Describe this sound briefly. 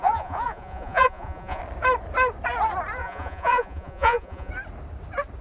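A pack of wolves whining and yelping as they jostle together.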